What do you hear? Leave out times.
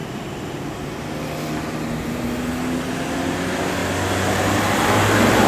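Road traffic.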